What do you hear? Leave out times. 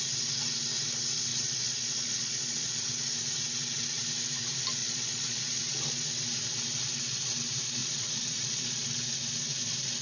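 Oil sizzling in a pan on a gas stove as sliced onions and potato sticks fry for aloo bhaja.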